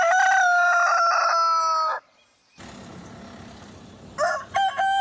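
Two rooster crows: one long crow of about two seconds at the start, then, after a short break and a steady background hiss, a second crow that opens with a few short notes and runs into a long held note near the end.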